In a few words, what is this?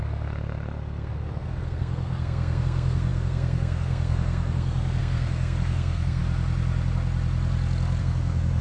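light aircraft engine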